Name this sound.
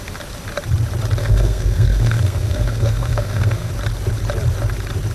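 water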